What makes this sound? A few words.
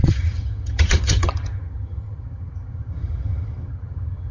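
rifle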